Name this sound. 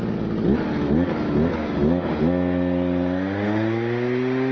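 brushcutter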